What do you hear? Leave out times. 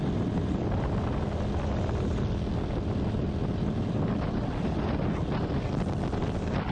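Steady, loud drone of a moving vehicle, an engine hum under a rushing noise, unchanging throughout.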